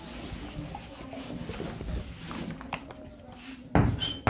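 Scratchy rubbing on a writing surface for about three seconds, then it stops; two short, dull thuds near the end.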